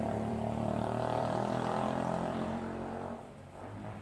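A motor engine running steadily, then dropping away sharply about three and a half seconds in.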